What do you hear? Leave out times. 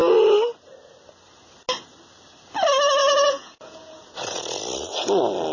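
A person's voice making monster roars and screeches for toy kaiju.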